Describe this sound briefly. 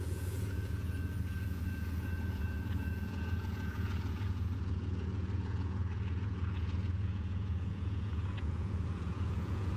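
Rear-end diesel locomotive and last cars of a loaded coal train rolling past over the crossing: a steady low rumble of engine and wheels on rail.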